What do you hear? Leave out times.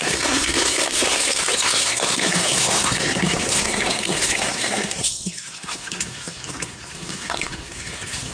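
Water running from a garden hose into a bowl as greens and vegetables are rinsed by hand in the stream, the splashing louder in two spells, with a few knocks of bowls being handled.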